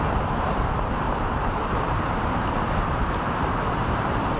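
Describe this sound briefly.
Steady city road-traffic noise: a continuous wash of passing vehicles with no single one standing out.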